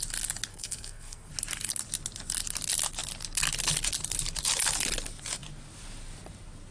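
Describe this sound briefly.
Foil trading-card pack wrappers being torn open and crinkled by hand, with cards rustling as they are handled.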